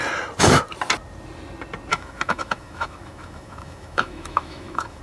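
Small plastic clicks and taps as a NanoVNA is handled and tried in a 3D-printed plastic case, with one louder knock just under a second in.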